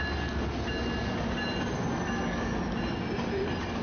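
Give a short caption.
Metrolink MPI MP36PH-3C diesel locomotive pulling a commuter train out of the station, its diesel engine running steadily under power.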